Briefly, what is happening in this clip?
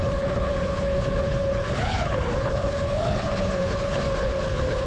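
Five-inch FPV quadcopter (iFlight Nazgul Evoque F5X) in flight: the brushless motors and propellers whine over a rush of wind.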